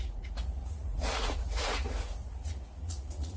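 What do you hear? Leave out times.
Hands working potting soil and handling a plant.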